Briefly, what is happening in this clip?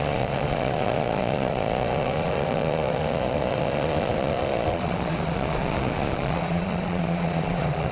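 Onboard sound of a Formula Vee race car's air-cooled Volkswagen flat-four engine at racing pace.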